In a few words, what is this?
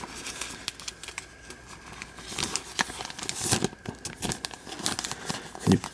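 plastic bag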